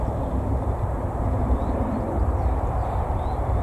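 Steady, distant rumble of an Airbus A321neo's Pratt & Whitney geared turbofan engines as the airliner flies high overhead, with a few faint short bird chirps over it.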